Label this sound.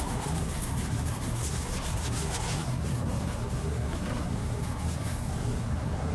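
cloth rubbing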